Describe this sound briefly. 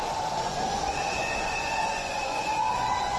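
Repeated horn-like blasts over steady crowd noise.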